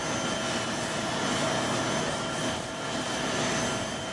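Jet aircraft turbine running steadily: an even rushing noise with a high, steady whine.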